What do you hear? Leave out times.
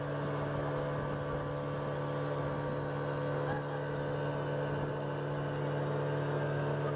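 Boat's outboard motor running at a steady cruising speed, with water rushing along the hull.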